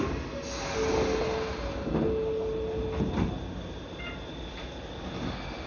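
Shonan Monorail car's sliding doors closing at a station stop, with a steady two-tone chime alternating between a higher and a lower note for about three seconds. There is a sharp clatter as it begins, and knocks near the end of the chime.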